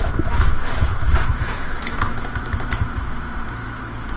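Computer keyboard keys pressed in an irregular series of light clicks, busiest in the first second and a half.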